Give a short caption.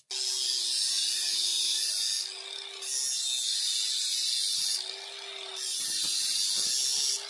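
A sharpened blade shaving a wooden block clamped in a vise, a quick run of short scraping strokes with a couple of brief pauses.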